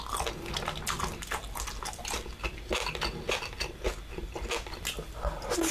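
Close-miked chewing of spicy braised seafood: a run of wet mouth clicks and smacks. Near the end there is a louder, wetter sound as the next sauced piece is taken into the mouth.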